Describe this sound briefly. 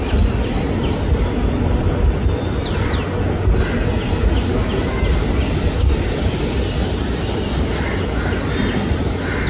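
Birds chirping in short, evenly repeated notes.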